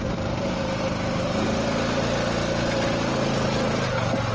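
Quad bike engine running under load as the ATV crawls over large boulders, its note rising slightly about one and a half seconds in.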